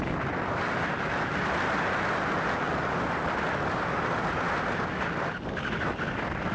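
Strong wind buffeting the microphone over heavy surf breaking on the beach: a steady rushing noise with a low rumble.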